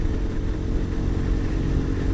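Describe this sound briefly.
KTM RC 390's single-cylinder engine running steadily at highway cruising speed, with heavy wind noise on the microphone from a strong crosswind.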